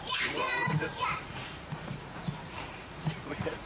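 A young child's high-pitched voice calling out in the first second or so of play, then quieter, with a few soft knocks.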